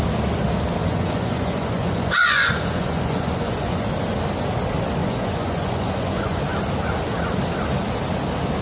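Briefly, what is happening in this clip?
Black crows cawing.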